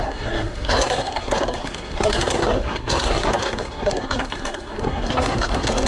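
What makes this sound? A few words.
drone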